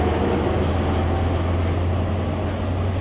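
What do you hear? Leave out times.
East Midlands Railway HST with a Class 43 diesel power car running along the platform: a steady low engine drone over the rumble of the coaches, slowly fading.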